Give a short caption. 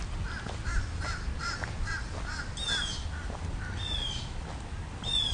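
Birds calling: a quick run of repeated short notes.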